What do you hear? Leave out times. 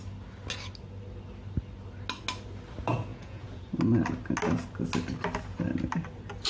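Steel spoon giving scattered light clinks and scrapes against a steel bowl and glass tumblers as soaked basil seeds are scooped into glasses of juice.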